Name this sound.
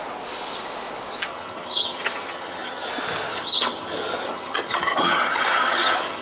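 bird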